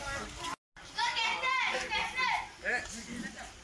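People talking, the voices sounding like lively or overlapping chatter, with a sudden total dropout to silence for a moment just under a second in, like an edit cut.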